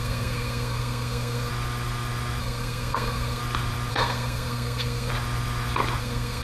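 Tennis ball being hit back and forth in a doubles rally: about six sharp pops from racquet strikes and court bounces in the second half, the loudest a little under four seconds in, over a steady low hum.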